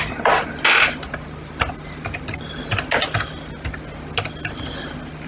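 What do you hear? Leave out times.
Computer keyboard being typed on in irregular, scattered key presses and clicks.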